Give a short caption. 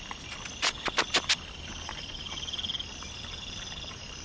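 Night insects chirping in a high, steadily repeating pattern.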